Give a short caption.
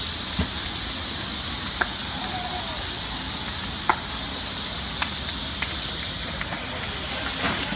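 Building fire burning.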